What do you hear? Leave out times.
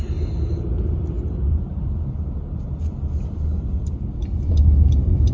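Low, steady rumble of a car's engine and tyres heard inside the moving cabin.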